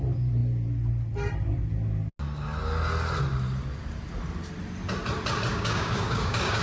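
SEAT Leon Cupra engine and exhaust running with a steady low drone. After a sudden cut, it is heard driving through a road tunnel, where a burst of sharp crackling pops comes about two-thirds of the way in.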